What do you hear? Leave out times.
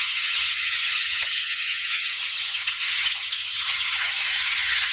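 Bone-in, skin-on chicken thighs sizzling steadily in hot butter in a frying pan as they are laid in skin side down, one after another, to sear.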